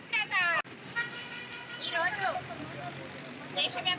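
Voices of a street protest crowd, then, after a cut, a vehicle horn sounding steadily for about a second over street traffic noise, with a voice calling out before the speech resumes near the end.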